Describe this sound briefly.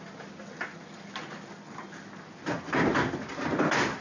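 A roped section of cut tree trunk scraping and knocking as it is rigged past the roof edge, giving a few short, rough scrapes.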